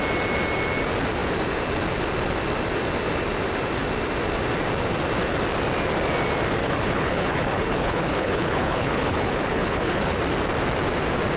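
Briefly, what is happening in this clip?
Steady rushing noise of airflow and engine heard on board a radio-controlled F-86 Sabre model jet in flight.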